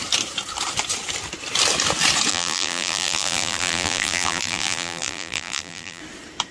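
Dry leaves and grass crackling and rustling as hands rummage through leaf litter and undergrowth, loudest in the middle, with a few sharp clicks about five seconds in before it dies away.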